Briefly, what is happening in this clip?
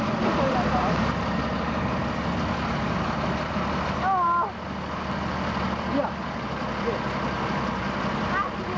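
Diesel engine of a Mercedes-Benz Unimog truck running in a steady low drone as it creeps through a muddy water crossing.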